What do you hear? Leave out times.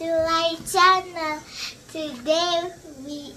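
A young girl singing unaccompanied: a run of held, slightly wavering notes broken by short pauses.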